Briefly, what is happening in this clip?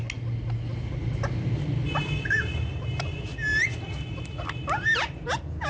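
Rose-ringed parakeets calling: five or six short, shrill squawks that glide up and down, with smaller chirps between.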